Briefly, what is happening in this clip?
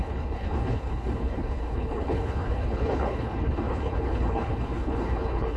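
Local electric train running on the line, heard from on board: a steady low rumble of wheels and motors with occasional faint rail-joint knocks.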